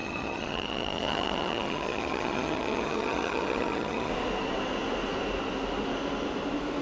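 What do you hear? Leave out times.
New York City subway G train pulling into an underground station: a steady rumble of wheels on rail, overlaid with high-pitched wheel squeal and lower whining tones.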